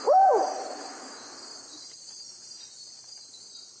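Black-and-white owl giving one loud hoot that rises and then falls in pitch, about a third of a second in, over a steady high chorus of night insects.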